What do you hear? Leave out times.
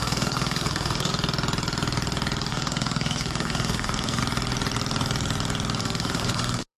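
Small boat engine running.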